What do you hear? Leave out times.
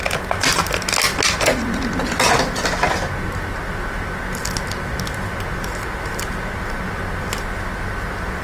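Puzzle packaging being handled and opened by hand.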